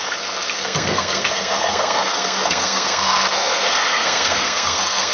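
Raw chicken pieces sizzling in hot oil with browned onions in a metal pot, stirred with a metal spoon as they start to brown. The sizzle grows a little louder about a second in, then holds steady.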